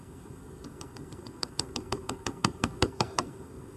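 Rapid run of sharp clicks, about six a second, growing louder and then stopping, from a match-fishing pole being handled and shipped out to feed pellets from its pole cup.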